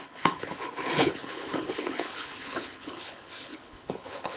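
Cardboard product box being opened by hand: the lid and flaps lifted and the box handled, giving soft scrapes, rustles and a few light taps.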